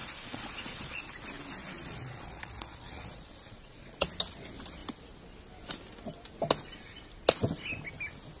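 Steady high-pitched insect chirring in a field, with several sharp clicks or knocks between about four and eight seconds in.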